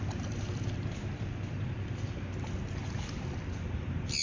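River ferry's engine running at a steady low hum, with a short, shrill high-pitched squeak near the end that is the loudest sound.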